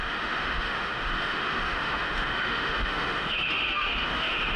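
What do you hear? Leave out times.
Wind noise on the camera microphone and rolling rumble from a kick scooter ride, with low bumps.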